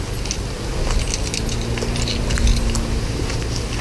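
Footsteps and light rustling through grass and ground cover, with a low rumble on the microphone and scattered faint clicks. About a second in, a faint steady buzz, a honeybee flying past, lasts under two seconds.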